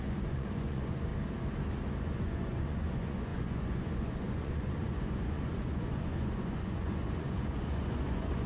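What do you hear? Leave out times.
Steady running noise inside a Sydney Trains K-set double-deck electric train travelling at speed: wheels on the rails under a constant low rumble, unchanging throughout.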